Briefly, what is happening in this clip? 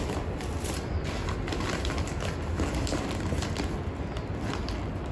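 Plastic gift wrapping crinkling and rustling in the hands as a package is untied and opened, a run of small irregular crackles and ticks over a steady low rumble.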